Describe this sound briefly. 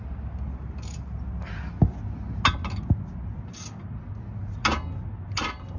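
A hammer striking a wrench to tighten a 17 mm front brake caliper bracket bolt: a series of sharp, irregular metal clinks, about ten in all, over a steady low hum.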